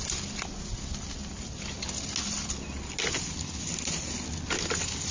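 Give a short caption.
Peppers being hand-picked into a plastic tub: irregular light snaps and clicks of stems and peppers.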